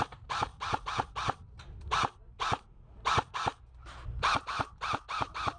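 A run of sharp airsoft gunfire cracks, about twenty of them, irregularly spaced at two to four a second, from the opposing team's shots landing close around the player's cover.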